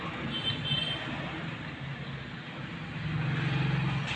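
A motor vehicle engine running steadily in the background, getting louder about three seconds in, with a short click near the end.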